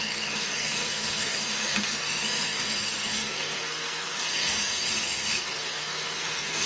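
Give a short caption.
Electric power tool grinding metal off the output shaft of a 5 hp flathead engine so that a part will slide on. The motor runs steadily while the grinding noise swells and eases.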